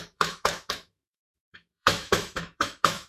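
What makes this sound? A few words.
knocking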